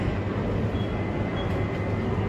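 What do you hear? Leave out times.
Steady background noise of an indoor market hall, with faint, indistinct voices in the distance.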